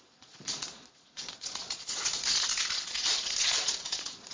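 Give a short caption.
Foil wrapper of a Revolution basketball trading-card pack crinkling and tearing as it is ripped open by hand.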